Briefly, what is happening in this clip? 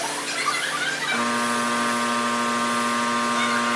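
Compressed-air spray gun spraying wood finish: a steady hiss of air and atomised finish over a steady mechanical hum, with short irregular bursts as the trigger is worked.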